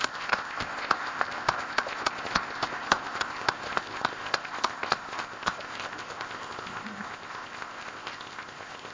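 A large crowd applauding, with one nearby pair of hands clapping loudly about four times a second over the dense applause until about six seconds in; the applause then carries on more evenly and eases slightly near the end.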